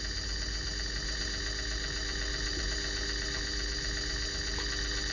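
Steady hum with hiss, made of several fixed tones, with a few faint clicks.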